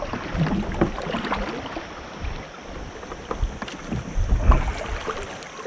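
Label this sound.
kayak paddle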